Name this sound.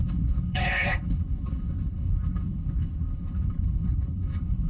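game call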